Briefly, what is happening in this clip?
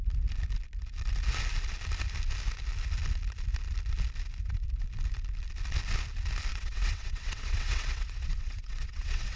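Strong wind buffeting the microphone with a loud, rough low rumble, and a hiss that rises and falls with the gusts.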